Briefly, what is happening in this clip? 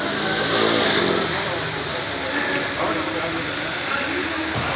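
Indistinct voices with road traffic going by.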